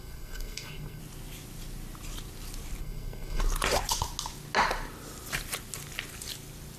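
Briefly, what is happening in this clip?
Soft, thick mochi-style slime dusted with cornstarch, poked, squished and stretched by hand. It gives faint sticky crackles and small pops.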